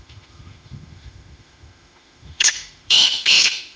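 Black francolin (kala teetar) giving its loud, harsh call. It starts about two and a half seconds in as a quick run of about five grating notes.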